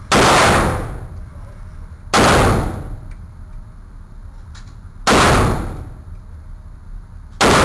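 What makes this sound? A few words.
rifle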